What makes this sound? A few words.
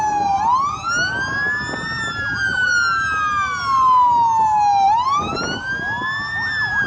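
siren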